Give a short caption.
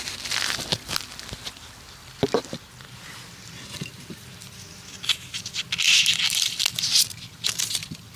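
Onion being peeled and cut by hand: papery skin crackling and tearing, with crisp knife cuts, coming in irregular clusters of short sounds with pauses between.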